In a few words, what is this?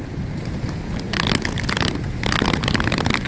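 book pages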